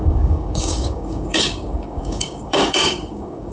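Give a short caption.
Metal spoon and wooden chopsticks clinking and scraping against a metal plate while trying to pick up a boiled egg.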